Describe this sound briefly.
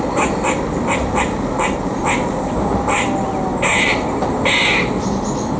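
Grey squirrel giving its warning call.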